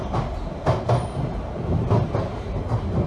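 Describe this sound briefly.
Interior of a London Underground Jubilee Line 1996 Stock train pulling away and gathering speed: a steady low running rumble.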